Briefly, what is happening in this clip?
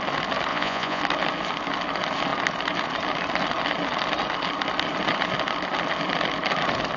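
Steady road and wind noise from a road bike rolling along on asphalt, heard through a bike-mounted camera, with many small ticks and rattles throughout.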